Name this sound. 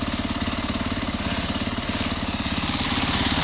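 motorcycle engine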